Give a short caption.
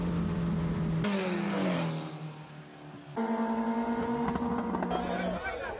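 Drag-race car engines run hard at high revs, holding a high pitch that rises and drops sharply several times, at gear changes or edit cuts.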